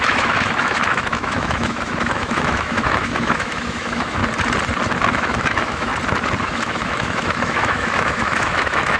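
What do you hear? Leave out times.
Steady rush of wind and road noise from a bus travelling at speed, heard at an open side window, with a low steady hum underneath.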